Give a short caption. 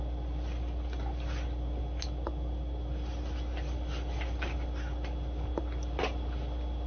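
Small dog gnawing on plastic over-ear headphones: faint scattered clicks and ticks of teeth on plastic, over a low steady hum.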